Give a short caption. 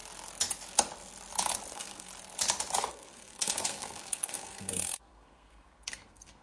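Bicycle being worked on: quick ratcheting clicks and light clatter of metal parts and tools.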